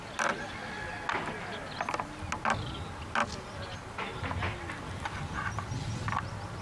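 About ten sharp clicks and knocks, irregularly spaced, bunched in the first half and again near the end, over a low outdoor background with faint distant voices.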